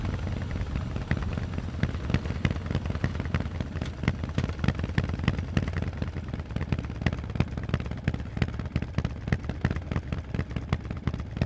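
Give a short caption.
Harley-Davidson Forty-Eight's air-cooled 1200 cc V-twin running through loud Vance & Hines exhausts.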